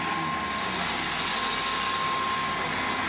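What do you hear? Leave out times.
Fire engines' diesel engines running steadily at the fireground, driving the pumps and the aerial ladder platform, with a constant whine over the low engine hum.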